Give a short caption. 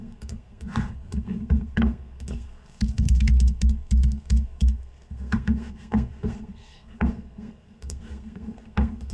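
Computer keyboard typing and mouse clicks, irregular and off and on, as a randomizer is set up on a computer.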